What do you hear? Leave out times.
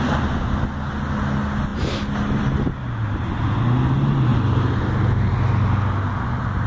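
A motor vehicle engine running steadily with road noise.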